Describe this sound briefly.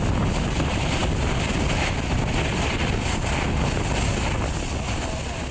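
Passenger train running at speed, a steady rumble of the coach on the rails mixed with wind rushing over the microphone from the open door.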